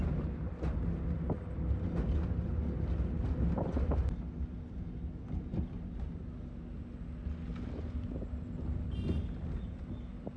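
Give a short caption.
Car driving along a road, heard from inside the cabin: a low engine and tyre rumble with wind buffeting the microphone and scattered knocks and rattles.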